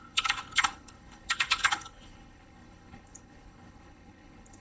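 Typing on a computer keyboard: quick runs of key clicks over the first two seconds, then only a few faint taps.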